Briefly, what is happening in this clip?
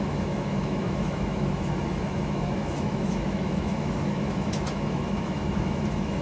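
Steady low drone inside a jet airliner's cabin while it taxis, from the engines at idle and the cabin air system.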